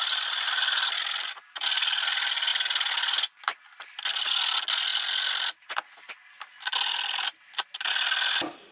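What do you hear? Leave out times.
Round file rasping a burr off a pit-bike fork's slide bushing. Quick, evenly repeated strokes come first.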